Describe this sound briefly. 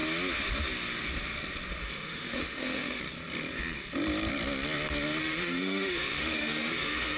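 Motocross bike engine revving up hard and falling back over and over as the rider accelerates and shuts off around a dirt track, with occasional thumps.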